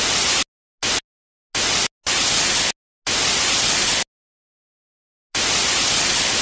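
Television static hiss cut on and off in six uneven bursts with dead silence between them. A steady, louder high beep tone joins the hiss just at the end.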